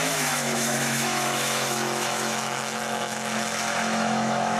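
Supercharged Holden Gemini wagon drag car's engine at full throttle as the car launches off the line and accelerates down the strip. Its note holds high and steady from about a second in.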